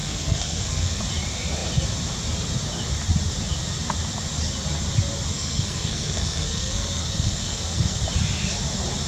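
Outdoor background with a steady high drone of insects, under an uneven low rumble with light thumps from time to time.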